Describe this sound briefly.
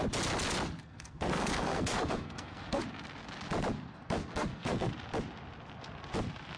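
Fireworks firing at close range: rapid strings of sharp bangs from shells launching out of their tubes and bursting overhead. Very loud, with a few short lulls.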